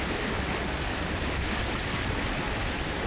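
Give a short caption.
Water rushing and splashing along the hull of a Beneteau First 265 sailboat under sail, with wind buffeting the microphone.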